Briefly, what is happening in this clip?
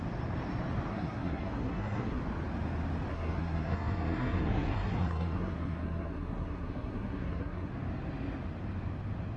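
Steady road traffic passing, with diesel engine hum.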